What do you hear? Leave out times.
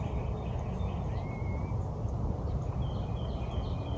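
Steady low background rumble with faint birds chirping over it.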